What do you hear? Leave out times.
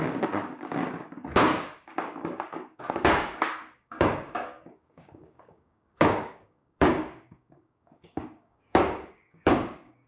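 Tennis shoes stomping on the edge of a Gamma Seal lid on a plastic bucket: an irregular series of sharp thuds and cracks as the lid's ring is forced down onto the bucket rim.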